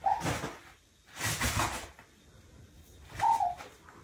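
A kitten mewing twice, short high calls just after the start and about three and a half seconds in, the second one dipping in pitch. Between the calls, loose toilet paper rustles as it moves through the heap.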